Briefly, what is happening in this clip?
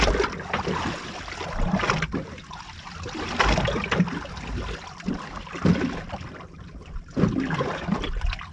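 Water splashing and trickling in uneven surges, with a few sharp knocks.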